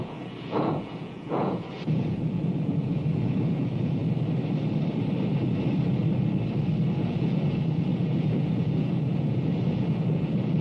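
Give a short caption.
Union Pacific Big Boy 4-8-8-4 articulated steam locomotive working a heavy freight train.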